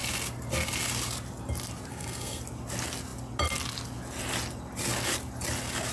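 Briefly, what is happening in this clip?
Silicone spatula stirring moistened shredded plant-based chicken in a glass bowl: an irregular run of soft rustling, scraping strokes.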